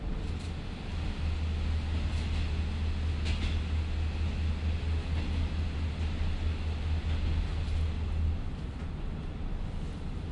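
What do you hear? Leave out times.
Inside a JR Shikoku KiHa 54 diesel railcar on the move, its twin Niigata DMF13HS diesel engines running under load on an uphill grade with a steady deep drone.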